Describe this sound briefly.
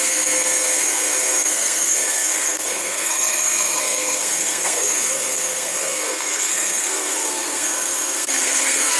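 Power tools working wood.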